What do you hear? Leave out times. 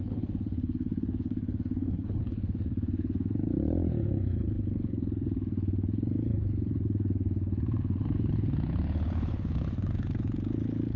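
Dirt bike engine running while riding, its pitch rising and falling with the throttle and gear changes.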